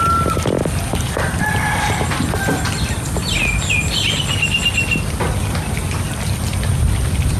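A rooster crowing once around the middle: a few short falling notes that end in a long held note. Steady low background noise and small clicks run underneath.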